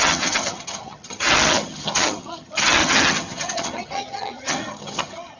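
Men's voices calling out, broken by two loud, harsh bursts of noise, about one and a half seconds in and again about three seconds in.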